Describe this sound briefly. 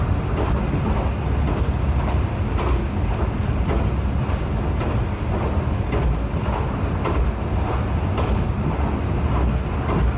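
Kanto Railway KiHa 2400-series diesel railcar running along the line, heard from inside the car: a steady rumble of the diesel engine and wheels on the rails, with the engine hum shifting in pitch and scattered faint clicks from the track.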